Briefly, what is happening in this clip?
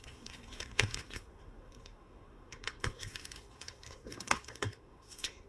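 Small scattered clicks and scrapes of a precision screwdriver and tiny screws being worked out of a laptop motherboard, along with light handling of small metal and plastic parts.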